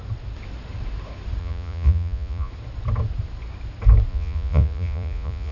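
Knocks and bumps against a small aluminium boat as someone moves about in it, over a low rumble. The two loudest knocks come about four seconds and just under five seconds in.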